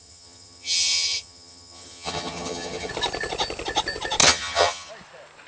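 A pheasant flushing with a rapid clatter of wingbeats for about two seconds, then a single sharp shotgun shot, the loudest sound, about four and a half seconds in.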